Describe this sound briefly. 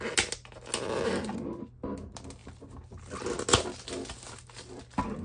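Clear plastic shrink-wrap crinkling and tearing as it is peeled off a cardboard box, with a few sharp taps from the box being handled.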